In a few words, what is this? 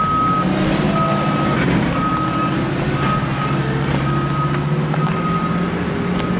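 reversing alarm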